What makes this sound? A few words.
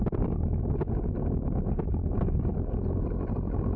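bicycle ride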